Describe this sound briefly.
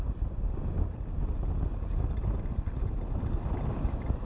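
Wind buffeting the microphone of a mountain bike descending at speed, with the tyres running over loose dirt; a steady, loud rush with no break.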